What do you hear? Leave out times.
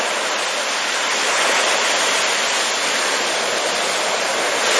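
Surf from a rough sea breaking on a beach: a continuous rush of water that swells and eases with each wave.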